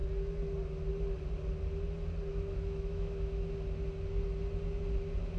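Car engine idling steadily, a constant low rumble with a steady hum over it.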